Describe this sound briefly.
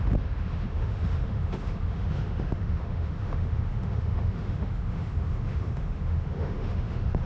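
Steady low rumble of wind on the microphone.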